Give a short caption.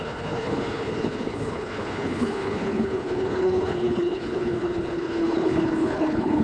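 JR West 221 series electric train rolling in over the rails. The whine of its traction motors slides steadily down in pitch as it brakes for the station.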